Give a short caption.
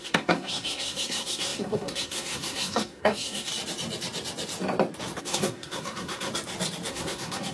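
Wooden frame-saw part being smoothed by hand: fast, steady back-and-forth abrasive rubbing on wood.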